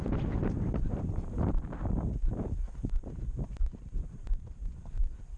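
A horse's hooves at a trot on a dirt track, a steady beat of dull thuds about two to three a second, with wind rumbling on the microphone.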